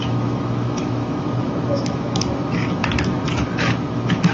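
Scattered clicks of a computer mouse and keyboard, a dozen or so irregular taps, over a faint steady electrical hum.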